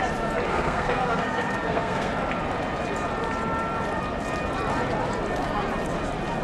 Piazza S.Giovanni
A trumpet starts to play...